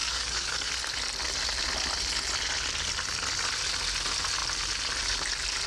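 Hot frying oil sizzling and crackling steadily.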